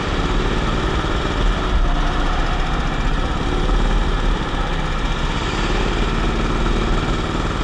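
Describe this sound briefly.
Rental go-kart's motor running at speed, heard from on board, its pitch rising and falling as the kart works through the corners.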